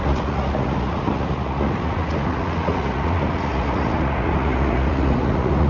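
Steady low rumble of road traffic on the concrete highway bridge overhead, swelling slightly near the end.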